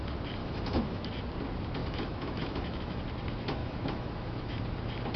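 A hand stroking and scratching a rabbit's head and ears, heard as faint rustling with scattered soft clicks, about two a second, at an uneven pace, over a low hiss.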